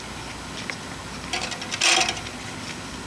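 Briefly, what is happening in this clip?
Claw hammer levering the joystick handle off a slit lamp's base: a few faint scraping ticks.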